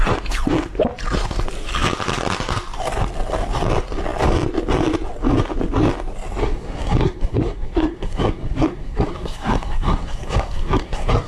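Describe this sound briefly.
Refrozen shaved ice being bitten and chewed, a dense run of crisp crunching and crackling that goes on without a break.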